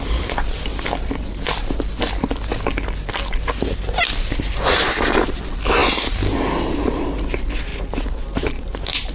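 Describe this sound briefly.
Close-miked eating: bites into a crispy fried, cream-filled pastry, with crunching of the crust and chewing in an irregular run of crackles and a few louder crunches.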